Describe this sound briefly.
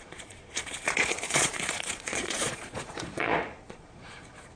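Cellophane shrink-wrap being torn and peeled off a small cardboard card box, crackling in several spells.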